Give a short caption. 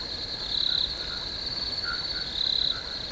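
Crickets chirping.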